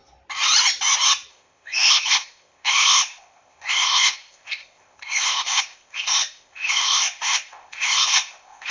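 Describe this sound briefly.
Pet lovebirds calling, a long run of short, harsh, high-pitched chirps in quick succession with brief gaps between them.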